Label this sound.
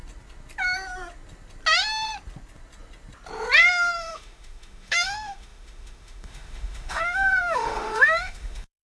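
cat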